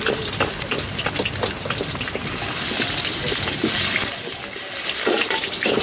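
An egg sizzling in hot oil in a wok, with a metal spatula scraping and tapping against the wok. Two louder clanks come a little after four and a half and five and a half seconds in.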